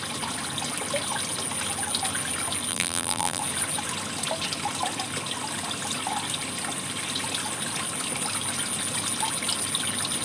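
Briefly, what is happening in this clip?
Aquarium water trickling steadily, with many small ticks and bubbles.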